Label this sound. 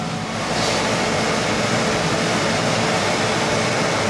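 fan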